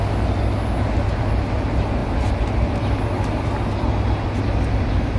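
Steady outdoor background rumble, heaviest in the low end, with a faint hiss above it and no distinct events.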